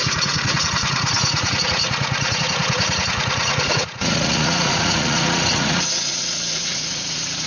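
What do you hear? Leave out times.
Homemade portable sawmill: a Honda GX270 single-cylinder four-stroke engine drives a carbide-tipped circular saw blade ripping through a log, with a steady engine drone under a high-pitched cutting hiss.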